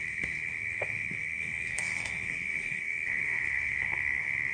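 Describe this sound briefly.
Steady high trilling of night insects, with faint clicks of a small knife slicing cherry tomatoes over a steel plate.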